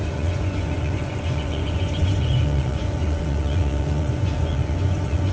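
Steady low machine hum from a Jandy LRZ gas pool heater and its equipment running through the ignition sequence: the hot surface igniter is glowing and the gas valve has not yet clicked open.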